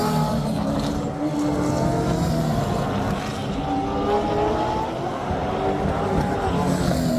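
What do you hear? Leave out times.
Several V8 Supercars race cars passing one after another, their engines rising and falling in pitch through gear changes as they brake and accelerate through the corner.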